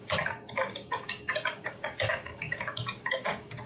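Typing on a computer keyboard: a quick, uneven run of key clicks, several a second, as a line of text is entered.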